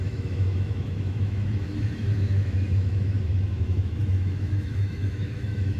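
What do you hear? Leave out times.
Double-stack intermodal freight train cars rolling past, wheels on the rails making a steady low rumble.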